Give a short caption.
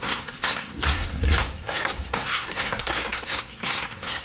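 Peeled cassava root grated by hand on a flat metal grater over a steel pot.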